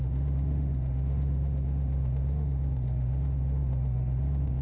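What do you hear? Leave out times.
Engine of a 1972 Sanger shovelnose hydroplane running steadily at low speed as the boat comes in off plane.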